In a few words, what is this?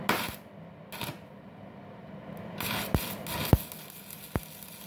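welding arc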